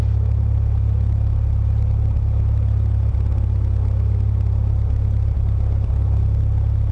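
Cessna 172 Skyhawk's piston engine and propeller running steadily at low power on the ground, a constant low drone heard from inside the cabin.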